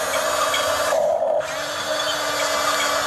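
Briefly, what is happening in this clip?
Remote-control toy bulldozer's small electric drive motors whirring steadily as it crawls on its tracks pushing gravel with its blade.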